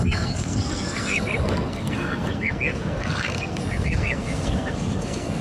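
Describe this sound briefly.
Goslings and ducklings peeping: many short, high chirps scattered throughout, with a few gusts of wind on the microphone.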